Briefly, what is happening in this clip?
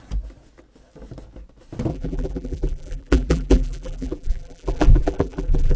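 Cardboard shipping case being cut and opened by hand: scattered scrapes, rustles and knocks of the tape and flaps.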